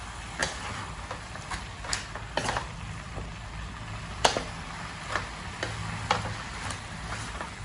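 A wooden spatula knocks and scrapes against a metal wok at irregular intervals, about a dozen sharp clicks and short scrapes, as greens and pork are stir-fried. The loudest knock comes about halfway through.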